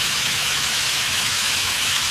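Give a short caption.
N-gauge model Shinkansen trains running on a looped track: a steady rushing hiss of small wheels on the rails and the motor, swelling and easing as the trains pass close by.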